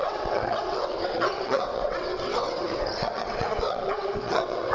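Several dogs barking and yipping over one another in rough play, a busy, continuous din of short, sharp calls.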